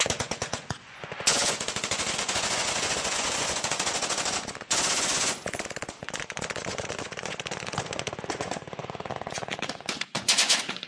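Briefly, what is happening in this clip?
Belt-fed machine guns firing long, rapid bursts, one after another.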